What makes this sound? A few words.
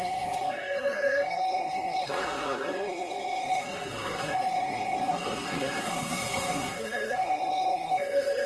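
siren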